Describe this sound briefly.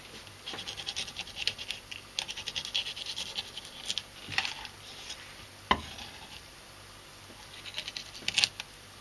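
A kitchen knife slicing and scraping along a mackerel's backbone on a wooden cutting board as the fish is filleted: a long, irregular run of scratchy strokes with scattered sharp clicks.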